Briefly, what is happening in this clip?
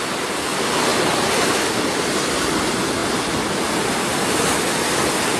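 Ocean surf breaking and washing over rocks along a rocky shore. It is a continuous rush that swells and eases with each wave.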